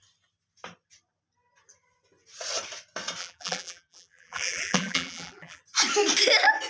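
Large steel kitchen knife scraping and clinking against a stainless-steel tray in several short bursts. Near the end a child's wavering voice starts up.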